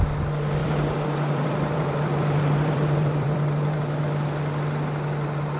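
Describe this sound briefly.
A steady low mechanical hum.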